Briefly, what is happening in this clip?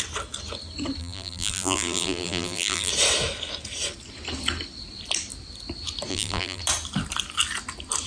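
Close-up chewing of spicy noodles and sausage, with many sharp clicks of a fork against the plate.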